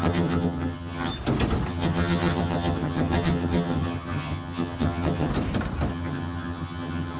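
Rumble of a moving open-sided tourist vehicle with irregular rattling and knocking, louder between about one and a half and four seconds in.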